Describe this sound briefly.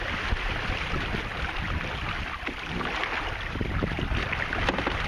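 Wind buffeting the microphone over water rushing along the hull of a 16-foot plastic canoe under sail.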